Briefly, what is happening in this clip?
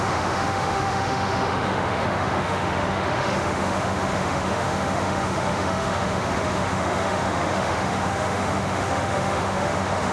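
Marksan K-BOS MS1200 tracked combine harvester running steadily as it cuts and threshes rice: a constant drone of engine and threshing machinery with a steady low hum.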